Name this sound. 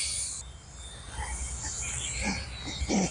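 child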